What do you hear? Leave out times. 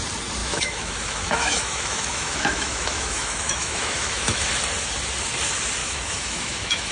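Meat and vegetables sizzling as they fry in a kazan cauldron, with occasional clinks of a stirring ladle.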